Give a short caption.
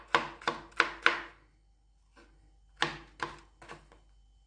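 Cleaver chopping ginger on a cutting board.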